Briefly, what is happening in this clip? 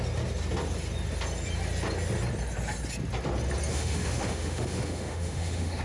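Dump truck's diesel engine running with its bed raised, as a load of earth and rocks slides out and tumbles onto the pile.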